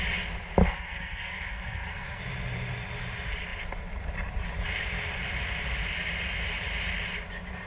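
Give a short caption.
Wind rushing over an action camera's microphone during a tandem paraglider flight.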